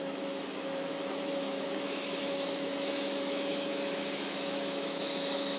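Hitachi 850LC excavator's engine and hydraulics running steadily as the bucket is worked, heard inside the cab: a constant drone with a steady whine over it.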